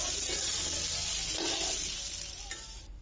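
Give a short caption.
Carrot and potato pieces sizzling as they fry in oil in an aluminium karai, with a metal spatula scraping and clattering as it stirs them; the pieces are fried through.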